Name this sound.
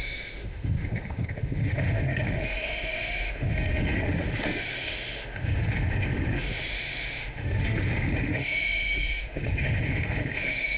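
water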